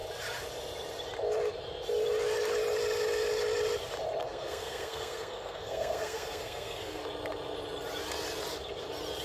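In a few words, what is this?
RC model motor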